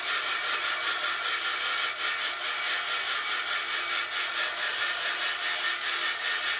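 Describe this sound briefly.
Homemade gravity-driven generator rig running under load while its lifting wheel is hand-cranked: a loud, steady mechanical whine with several high held tones over a fast rattle from the gearing and drive.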